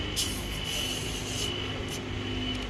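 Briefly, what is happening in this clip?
Screw cap of a plastic bottle of carbonated cola being twisted open.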